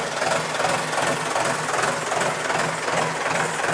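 Modified Hindustan tractor's diesel engine running steadily through its twin exhaust pipes, with an even, pulsing knock.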